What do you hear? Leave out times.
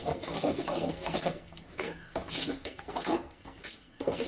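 A spoon stirring batter in a stainless steel bowl, scraping and knocking against the metal in repeated irregular strokes.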